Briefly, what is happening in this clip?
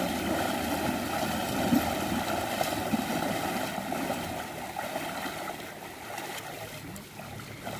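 Several people wading through shallow seawater, their legs splashing, over a faint steady hum.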